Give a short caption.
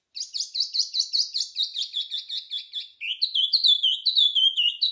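Caged wambi mini songbird singing loud, clear phrases of rapid, repeated chirped notes.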